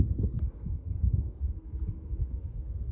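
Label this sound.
cricket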